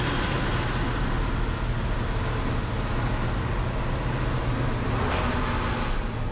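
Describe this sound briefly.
Hino 500 truck's diesel engine running steadily under way, heard inside the cab with road noise.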